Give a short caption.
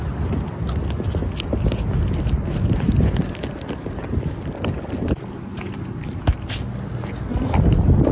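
Dense rustling handling noise and outdoor rumble on a handheld phone microphone, with repeated bumps and knocks.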